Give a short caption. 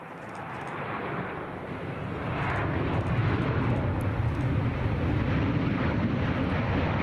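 Boeing 737-800's twin CFM56-7B jet engines going into reverse thrust after touchdown.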